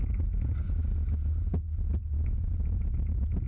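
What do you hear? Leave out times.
Chevrolet Silverado pickup driving on a snowy road, heard as a steady, heavy low rumble of road, engine and wind noise picked up by a camera mounted on the outside of the truck.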